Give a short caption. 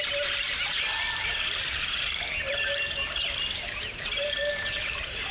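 Many birds chirping and calling together.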